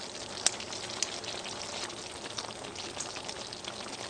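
Food frying in oil in a pan, a steady sizzle with many small crackles and a few sharper pops in the first second or so.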